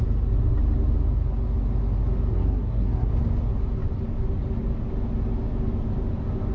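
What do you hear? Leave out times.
Truck's diesel engine and road noise heard from inside the cab while driving: a steady low rumble with a faint hum.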